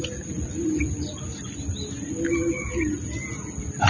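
Outdoor insect chorus at dusk: a steady high buzz pulsing a couple of times a second, with faint bird chirps over it. A brief burst of noise comes near the end.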